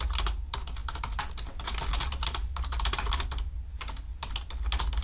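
Typing on a computer keyboard: a fast, uneven run of key clicks with brief pauses between words, over a steady low hum.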